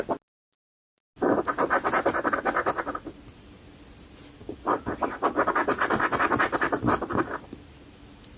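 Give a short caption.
Scratch-off coating being scraped from a National Lottery Golden Fortune scratchcard, in four bursts of quick, rapid scraping strokes with short pauses between them.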